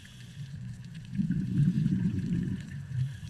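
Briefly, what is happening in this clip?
Scuba diver breathing through a regulator underwater: a hiss on each inhale and a low burst of bubbling on each exhale.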